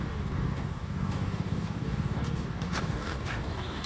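Auto-rickshaw's small engine idling with a steady low pulsing, and a sharp click about three seconds in.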